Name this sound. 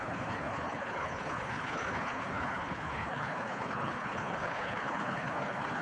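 traffic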